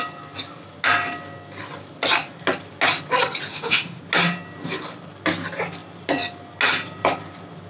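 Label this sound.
spoon on pan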